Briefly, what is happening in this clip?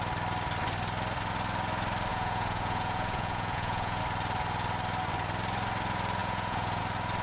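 Honda GX390 single-cylinder engine on a gas pressure washer running, its speed shifting up and down a few times. The engine runs properly only with the choke on and surges otherwise, which the owner puts down to a dirty carburetor jet.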